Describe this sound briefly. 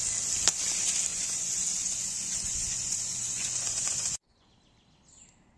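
Steady high-pitched chirring of cicadas, with a faint low hum and a few light clicks.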